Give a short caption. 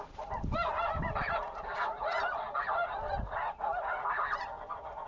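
A large flock of snow geese calling overhead.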